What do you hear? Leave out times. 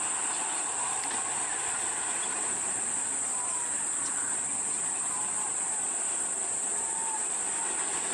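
Steady high-pitched insect drone, like cicadas, running unbroken, with a few faint short chirps over it.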